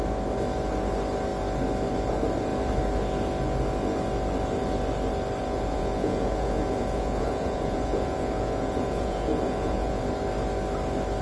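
A steady hum made of several even tones over a low drone, with no change in level.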